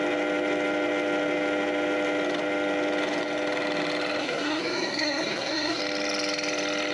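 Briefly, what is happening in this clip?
Benchtop pillar drill running steadily with a constant motor whine as an 8mm bit drills out the centre hole of a radiator fan hub.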